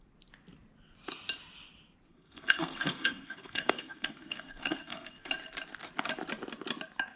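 Wire whisk beating dalgona coffee by hand in a ceramic bowl: a fast, dense clicking of the wires against the bowl, starting about two and a half seconds in after a quiet pause.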